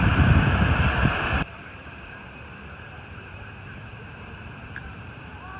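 Wind buffeting a phone microphone: a loud rushing noise with a flickering low rumble that cuts off suddenly about one and a half seconds in, leaving faint outdoor background.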